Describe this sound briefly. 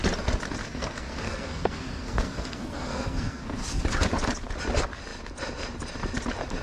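Mountain bike clattering over rocky singletrack: tyres on dirt and rock, with frequent irregular knocks and rattles from the bike and a steady low rumble.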